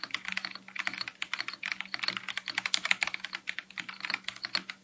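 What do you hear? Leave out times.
Fast, continuous typing on an LTC NB1041 Pro mechanical keyboard with stock Huano Red linear switches, thick ASA-profile PBT keycaps and silicone dampening.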